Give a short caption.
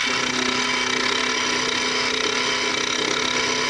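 Benchtop milling machine running, its roughing end mill cutting into aluminium bar stock on the final pass down to the depth stop. A steady mechanical whine and cutting noise.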